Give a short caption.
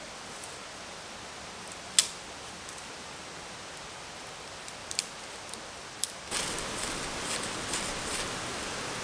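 Dry dead branches and twigs being rustled and snapped off by hand, with crackling spells and several sharp snaps.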